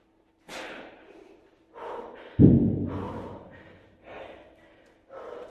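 Heavy iron kettlebells set down on a concrete floor with one loud thud about two and a half seconds in, the low boom dying away over about a second. Around it come repeated hard, gasping breaths, about one a second, from a man out of breath after kettlebell swings.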